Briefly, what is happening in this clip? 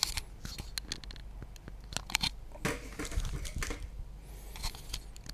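Plastic wrapping on a parcel crinkling and scraping as it is handled, in irregular bursts with sharp clicks.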